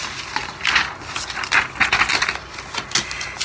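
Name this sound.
paper pages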